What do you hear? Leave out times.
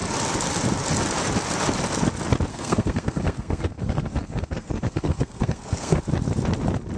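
Wind buffeting the microphone of a bike-mounted camera on a fast road-bike descent, with a steady low rumble and constant small rattling knocks from the bouncing homemade mount.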